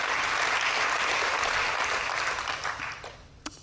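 Audience applauding, the clapping dying away about three seconds in, followed by a single click.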